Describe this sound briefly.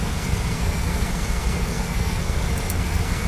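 Steady, loud machinery drone of a ship's engine room.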